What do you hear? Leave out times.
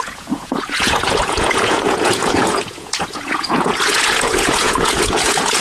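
Water pouring and trickling as a plastic bucket of river sediment is dipped into a shallow stream and tipped.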